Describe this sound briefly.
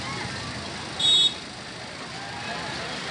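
Road traffic around a city bus, with vehicle horns.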